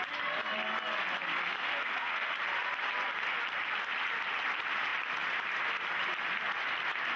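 An audience applauding in a hall, dense and steady clapping, with a few faint voices in the first second.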